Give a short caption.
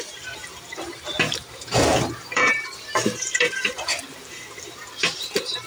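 Serving spoon knocking and scraping against an aluminium cooking pot and a ceramic plate as chicken curry is scooped out: scattered clinks and scrapes with wet drips of gravy.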